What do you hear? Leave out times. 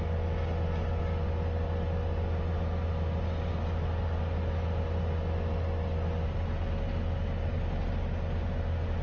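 Bobcat S250 skid-steer loader's diesel engine running steadily under load, heard from inside the cab as a constant low drone.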